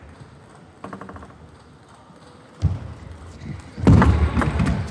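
Table tennis ball sounds: a quick run of light, evenly spaced bounces about a second in, then from about four seconds in a string of loud, sharp knocks of ball on bat and table.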